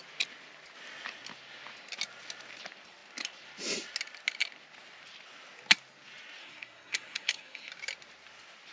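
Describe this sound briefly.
Pliers gripping and working a steel tent peg loose from iced-over frozen ground: scattered sharp metallic clicks and crunching.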